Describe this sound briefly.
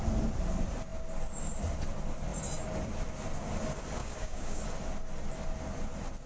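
Volvo B11R sleeper bus cruising on a highway, heard from inside the front cabin.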